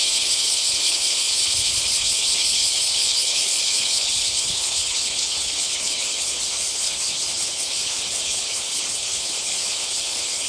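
A dense chorus of insects, most likely cicadas: a steady high-pitched buzzing hiss with a fast pulse, easing slightly in the second half.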